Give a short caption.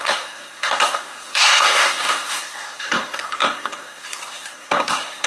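Refrigerator contents being handled and put away: sharp clicks and knocks of containers set into clear plastic shelves and drawers.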